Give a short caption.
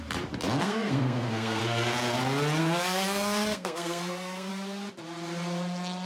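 Rally cars with turbocharged four-cylinder engines taking a tight hairpin one after another, each revving hard, dropping and climbing through the gears as it brakes, turns and accelerates away. There are a few sharp cracks among the engine notes.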